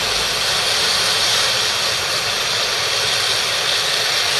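Hot air rework station blowing a steady rush of air onto the tab of a MOSFET on a PC motherboard. It is there to help a soldering iron bring the joint up to melting temperature.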